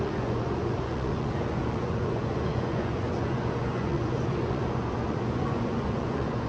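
Steady low mechanical hum with a few constant droning tones, unchanging throughout and with no rise or fall in pitch.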